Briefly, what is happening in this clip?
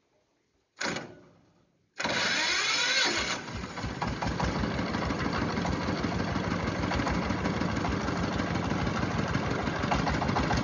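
Single-cylinder diesel engine of a homemade three-wheeled farm truck (công nông) starting.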